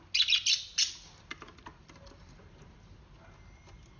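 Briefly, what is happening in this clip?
Budgerigars chirping.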